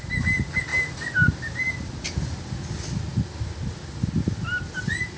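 A cockatiel whistling a tune: a run of short, clear notes mostly on one pitch, starting with a quick upward slide, pausing for a couple of seconds midway, then picking up again near the end. Low soft thumps sound underneath.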